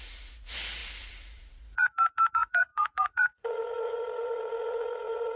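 A touch-tone phone being dialled: eight quick two-tone keypress beeps, then a steady ringing tone on the line for about two seconds that cuts off suddenly.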